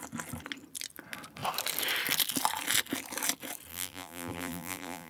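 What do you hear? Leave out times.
Close-miked eating sounds: chewing with crunches, clicks and wet mouth sounds, and a spoon scooping mixed chicken rice off the plate.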